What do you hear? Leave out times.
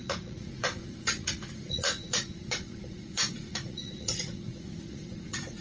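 Scattered light clicks and clinks at irregular intervals, a few with a brief high ring, over a steady low hum.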